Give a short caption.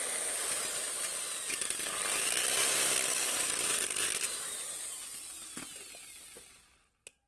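Electric hand drill running and boring holes through the thin steel of an empty spray-paint can.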